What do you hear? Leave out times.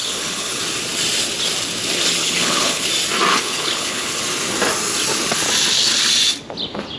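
Water from a hose spraying onto the hot shell of an overheated AC compressor, a steady hiss of spray and steam as it is cooled so its internal thermal overload can reset.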